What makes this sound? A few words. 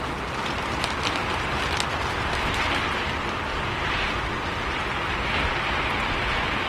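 rain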